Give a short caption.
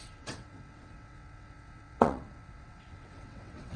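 A cricket ball striking the batsman.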